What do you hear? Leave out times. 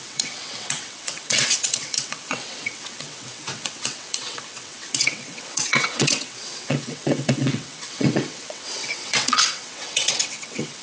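Light metallic clicks and clinks of gears and shafts being handled and set into an early Harley-Davidson Shovelhead four-speed gearbox case during reassembly.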